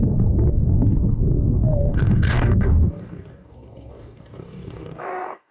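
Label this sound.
horse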